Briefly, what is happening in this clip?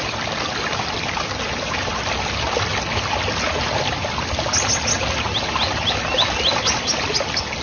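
Shallow rocky stream running over stones in a steady rush of water. Short, quick high chirps of small birds come in runs several times over it.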